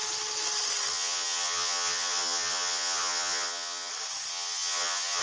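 Small 12V battery-powered chainsaw with a 6-inch bar running under load, its chain cutting through a dry tree branch about 2 inches thick: a steady, hissy whir that eases slightly partway through.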